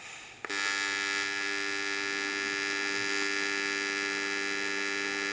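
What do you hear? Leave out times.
AC square-wave TIG arc on aluminium, set to 70% negative / 30% positive balance, with the 30% positive side giving the oxide-cleaning action. After a short hiss.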